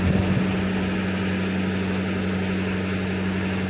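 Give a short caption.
Narrowboat's diesel engine running steadily.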